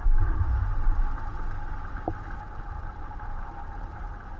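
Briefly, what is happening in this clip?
Muffled sound picked up by a camera held underwater in a river.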